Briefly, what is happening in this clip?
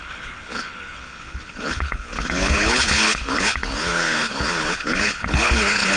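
Yamaha YZ125 125cc two-stroke single-cylinder dirt bike engine revving up and down again and again as it is ridden over a rough, muddy trail, with scattered knocks and rattles from the bike.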